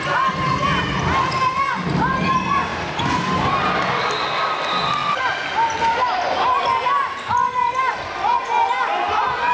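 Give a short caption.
Handball game sounds on an indoor wooden court: players' shoes squeaking in many short chirps and the ball bouncing, over a murmur of crowd voices.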